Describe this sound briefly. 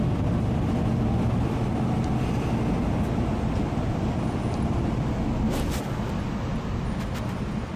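Inside a Solaris Urbino 18 III articulated city bus under way: steady diesel engine and road noise.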